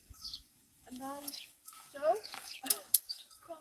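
Mostly quiet talk, with a couple of sharp clicks about three seconds in from the rope and fittings of a hanging chair being fastened to a tree branch.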